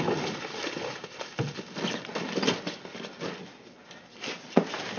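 Rustling and crinkling of plant leaves and soil being handled as someone digs in a potted plant, with scattered light knocks and a sharper click just before the end.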